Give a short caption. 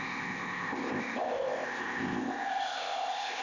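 Lamborghini Aventador LP700-4's V12 engine running loud under load on a chassis dynamometer, its pitch climbing slowly.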